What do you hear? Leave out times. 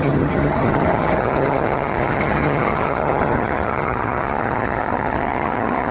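Passing cars and road noise heard from a moving bicycle, with wind on the microphone.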